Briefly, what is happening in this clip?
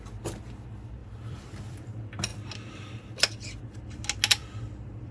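Light metal clicks and clinks from a rocker arm being handled and lifted off its rocker shaft on an A-series cylinder head.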